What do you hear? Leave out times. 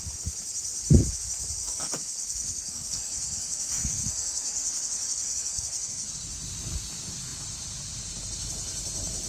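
Steady high-pitched insect chorus.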